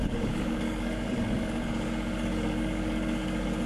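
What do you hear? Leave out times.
Case CX39B mini excavator's diesel engine running steadily while its hydraulic arm and bucket dig into the soil, the engine note shifting a little as the load changes.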